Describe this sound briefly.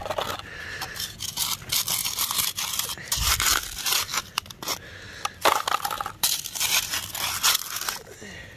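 A hand scoop digging repeatedly into a bank of gravelly red clay and dirt, irregular scrapes and crunches, as the dirt is loaded into a plastic gold pan.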